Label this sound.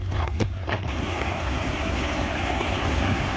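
stream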